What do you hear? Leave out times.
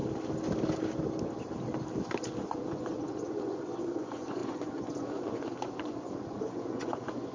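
Old engine oil draining from the sump plug hole into a plastic drain tray, the stream splashing steadily.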